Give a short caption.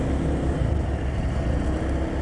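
Motorcycle engine running steadily at low speed on a concrete road, with traffic noise that swells louder a few times as other motorcycles and vehicles pass close by.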